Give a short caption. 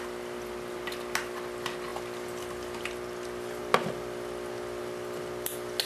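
Spicy sauce bubbling in a frying pan of braised tofu, with scattered pops and spits over a steady hum.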